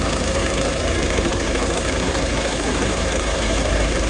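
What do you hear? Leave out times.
VW TDI diesel engine with DSG gearbox running, with a strong metallic noise from the engine and gearbox: the sign of a failed dual-mass flywheel.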